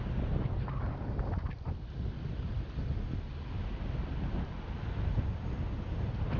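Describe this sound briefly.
City traffic heard from a moving bicycle, with wind rumbling on the microphone.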